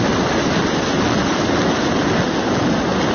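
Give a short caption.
Loud, steady rushing noise of a multi-storey building collapsing in a demolition implosion, with its dust cloud.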